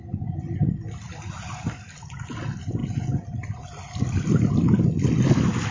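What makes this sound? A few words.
water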